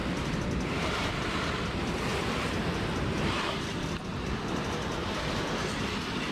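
Steady rushing hiss of soapy water spraying over a car during a hand wash.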